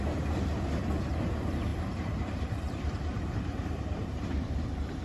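Diesel locomotive engine running as the locomotive moves slowly, a steady low rumble.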